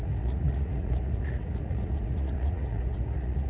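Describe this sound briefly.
Airbus A320 cabin noise while taxiing: a steady low rumble of the engines at taxi power and the aircraft rolling on the ground.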